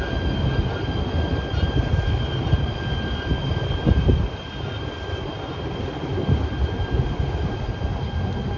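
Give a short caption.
Light-rail train running with a steady high-pitched wheel squeal over a low rumble, the sign of steel wheels grinding on a tight street curve.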